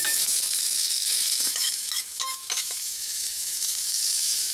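Cooked red cabbage sizzling as it is spooned into a hot frying pan with fried onions and morels, a steady high hiss that eases a little midway. A metal spoon clicks against the pan about four times near the middle, one click ringing briefly.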